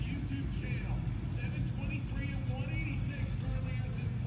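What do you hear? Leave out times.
Idling car engines making a steady low drone, with indistinct voices talking over it. There are no revs or passes.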